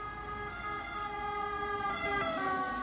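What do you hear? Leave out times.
Fire engine's two-tone siren drawing near and growing louder.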